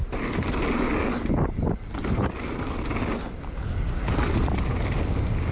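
Wind buffeting the microphone of a mountain bike's point-of-view camera as it descends a dirt trail, over a steady rumble of tyres and bike, with a handful of sharp knocks and rattles from the bike over the rough ground.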